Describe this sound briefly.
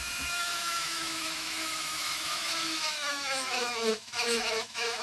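Knife point scratching and picking at worn leather on an old sheath, in short clips broken by abrupt cuts to silence. Later a steady hissing scrape with a wavering whine as the blade works at a rusty metal snap fastener.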